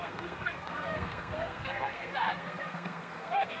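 Distant shouting voices of soccer players calling out on the pitch, faint and scattered, with a steady low hum underneath; a louder shout comes near the end.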